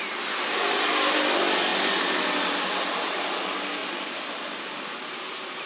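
A motor vehicle passing: engine and tyre noise swell to their loudest about one and a half seconds in, then slowly fade.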